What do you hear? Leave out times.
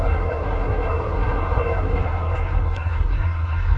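Diesel freight locomotive of a BNSF grain train approaching a grade crossing, its engine rumble growing louder.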